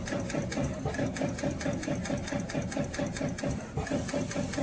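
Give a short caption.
CNC turret punch press punching sheet metal.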